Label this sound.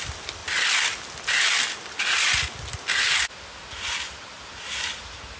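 scraping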